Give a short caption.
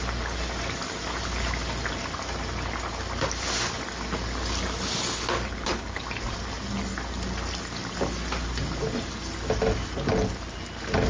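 Sweet potato slices frying in a pot of hot oil, bubbling and sizzling steadily.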